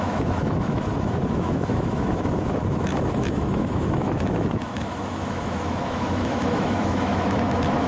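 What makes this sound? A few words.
wind noise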